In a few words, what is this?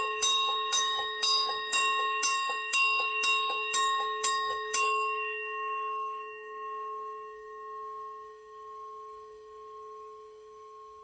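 alarm bell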